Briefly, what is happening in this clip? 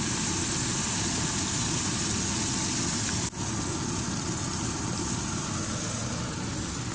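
Chopped onions and tomatoes sizzling in oil in a frying pan, stirred with a plastic spatula that scrapes and taps the pan now and then, over a steady low rushing noise.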